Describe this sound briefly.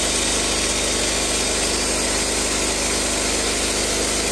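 Portable band sawmill's gasoline engine running steadily while its band blade saws along a tulip poplar log.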